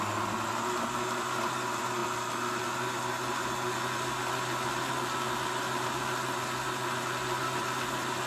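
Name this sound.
blender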